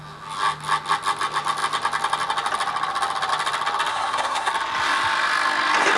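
Motor-driven gyroscopic anti-gravity device running up: a mechanical beat that quickens steadily and merges into a continuous whirr about four and a half seconds in.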